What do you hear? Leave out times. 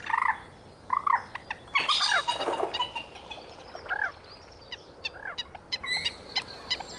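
Common moorhen calling: a run of short, sharp calls, some given singly and some in quick series.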